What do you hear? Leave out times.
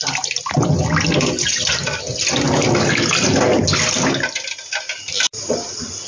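Water from a kitchen tap running into a steel bowl of eggs in the sink.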